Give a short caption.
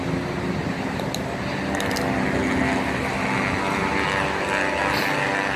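Steady motor-vehicle engine noise.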